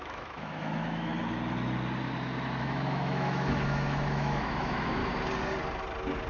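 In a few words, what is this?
cow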